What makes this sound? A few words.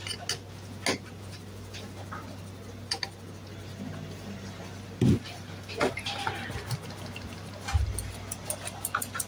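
flour sieve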